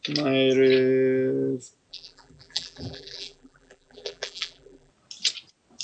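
A man says one drawn-out word, then a few seconds of faint, scattered clicks and rustles as he searches for a passage.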